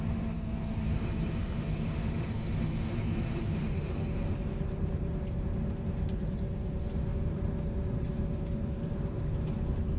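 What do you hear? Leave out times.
Scania OmniLink single-deck bus heard from inside the cabin while driving, its engine running steadily under road rumble.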